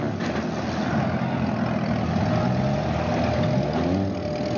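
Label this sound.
car engine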